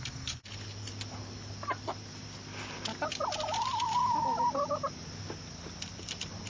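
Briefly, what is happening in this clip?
Hens clucking and giving short warbling calls, with many sharp little clicks, typical of beaks pecking at nipple drinkers, over a steady low hum.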